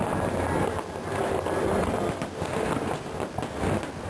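Aerial fireworks bursting: a dense, irregular run of bangs and crackles.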